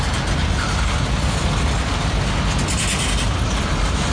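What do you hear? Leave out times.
Freight train boxcars and gondolas rolling past: a steady rumble of steel wheels on rail with occasional clanks.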